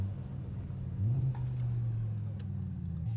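Audi RS6 C6's twin-turbo V10 heard from inside the cabin, pulling uphill. The engine note dips at the start, climbs again a little over a second in, then holds steady.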